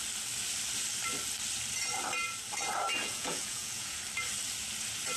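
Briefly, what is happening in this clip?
Onions and green capsicum frying in an aluminium pot with a steady sizzle, while a metal spatula scrapes and clinks against the pot in short, irregular strokes as they are stirred.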